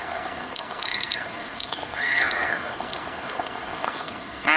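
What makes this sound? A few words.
duck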